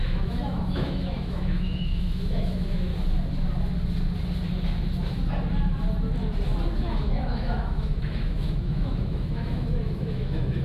Yuli Station, Yuli Township - At the station
At the station, From the station hall, Walked into the station platform, Then go into the car
9 October 2014, ~18:00